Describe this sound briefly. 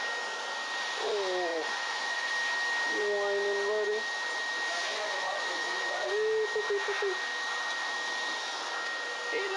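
Vacuum cleaner motor running steadily: a loud rush of air with a constant high whine, used on a Newfoundland dog's coat during grooming. A few short wavering voice sounds come through over it.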